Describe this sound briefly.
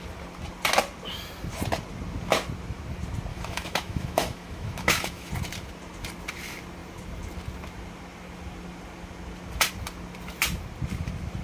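Plastic DVD cases being handled, opened and shut, giving sharp clicks and snaps at irregular intervals, with a low steady hum underneath.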